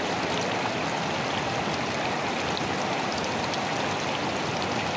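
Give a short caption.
Steady rain falling, an even hiss of drops that holds constant with no gusts or breaks.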